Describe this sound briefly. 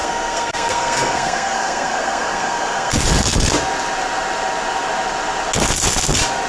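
Stick-welding arc crackling from a handheld mini MMA welder tacking thin 2 mm square tube: a series of short arc strikes and bursts.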